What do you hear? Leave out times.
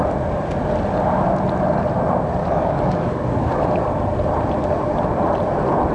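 Jet airliner on final approach, a steady engine drone with a constant whine running through it, under heavy wind rumble on the microphone.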